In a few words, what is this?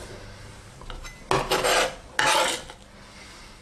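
knife scraping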